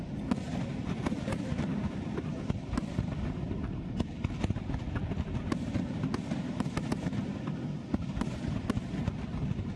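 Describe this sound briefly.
Large aerial fireworks display firing a dense, unbroken barrage.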